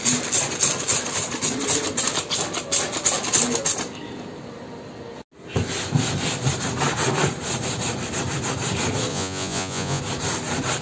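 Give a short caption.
A brush scrubbing back and forth in quick, even strokes over the wet hard plastic shell of a suitcase, working basin-cleaning liquid into leftover sticker glue. There are two bouts of scrubbing, the first louder.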